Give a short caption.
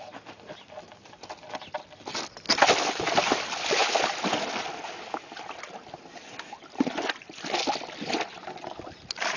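Water splashing and sloshing in a metal stock tank as a tiger shoves a large ball into it, with scattered knocks and scuffs.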